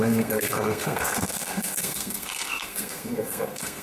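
Voices of several people talking in the background, with scattered small clicks and taps.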